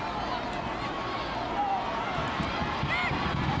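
Stadium crowd ambience: a steady murmur with a few faint distant voices and shouts from the field.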